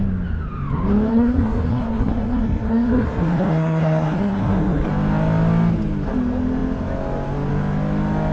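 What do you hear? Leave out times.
BMW 325i rally car's straight-six engine heard from inside the cabin, driven hard on a stage.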